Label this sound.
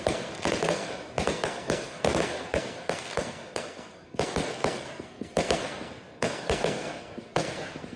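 fireworks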